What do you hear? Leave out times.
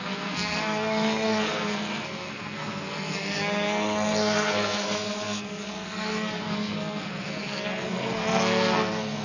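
V6 stock car engines racing around an oval track, several cars at once.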